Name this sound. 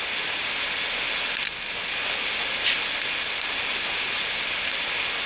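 hand tool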